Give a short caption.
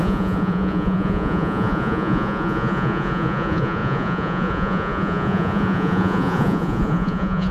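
Street stock race car's V8 engine heard from inside the cockpit, running hard around a dirt oval, its pitch rising and falling through the corners.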